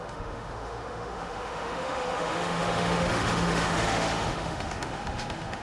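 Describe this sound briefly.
A motor vehicle passing by on the road.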